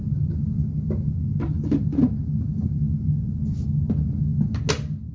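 Plastic parts of a Bissell PowerForce Compact vacuum's cyclone and dust bin being handled and fitted back together: a few scattered clicks and knocks, the sharpest one near the end.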